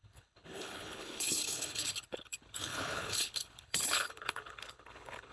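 Plastic zip-lock bag of blueberries crinkling as it is handled and tipped, then a sharp metallic clink about four seconds in as berries drop onto a metal spoon.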